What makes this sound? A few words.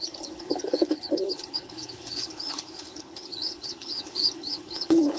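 pigeon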